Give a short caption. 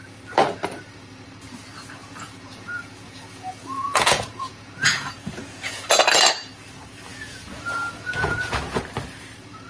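Household objects being handled and set down: scattered knocks and clatters.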